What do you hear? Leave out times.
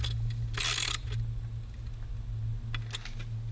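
Hand ratchet wrench tightening a bolt that fastens a steel keypad mounting bracket to a wooden 4x4 post.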